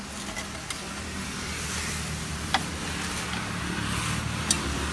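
Engine hum of passing road traffic, swelling a little toward the end, with a few light clicks as plastic cups are handled.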